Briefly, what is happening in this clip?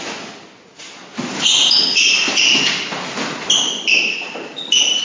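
Boxing sparring footwork: trainers squeaking sharply on the hall floor again and again, mixed with thuds of stepping feet and gloved punches landing.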